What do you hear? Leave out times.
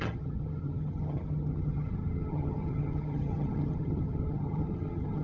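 Southeastern Class 395 electric train running at speed, heard from inside the carriage: a steady low rumble with faint steady tones and occasional sharp clicks.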